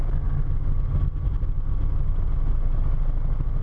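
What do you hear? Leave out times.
Diamond DA-20's four-cylinder piston engine and propeller running at low taxi power, heard as a steady low drone inside the cockpit.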